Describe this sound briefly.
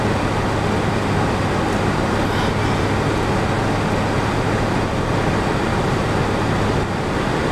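Steady engine and road noise heard from inside a moving truck's cab.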